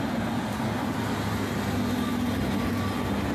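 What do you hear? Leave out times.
Gold Lamborghini Gallardo's V10 engine running as the car drives slowly up the street, growing steadily louder as it comes closer.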